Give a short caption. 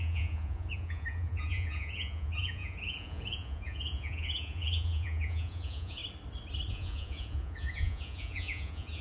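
Ducklings peeping: many short, high chirps in quick succession, over a low steady hum.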